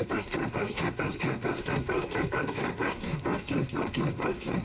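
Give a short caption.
Stone hand grinder (mano) rubbed back and forth on a stone metate, grinding in fast, even scraping strokes.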